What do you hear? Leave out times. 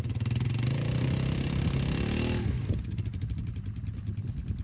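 ATV engine running hard and revving, its pitch rising and falling repeatedly as the quad pushes through a deep mud rut.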